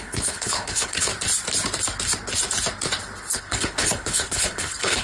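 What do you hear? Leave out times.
Tarot cards being shuffled and handled by hand.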